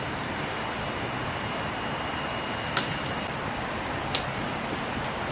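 Three short, sharp snaps of leaves and twig tips being picked by hand from a shrub, over a steady background hiss with faint high steady tones.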